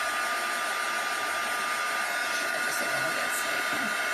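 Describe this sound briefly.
Hand-held hair dryer running steadily, blowing air over wet paint to dry it: an even rush of air with a steady whine.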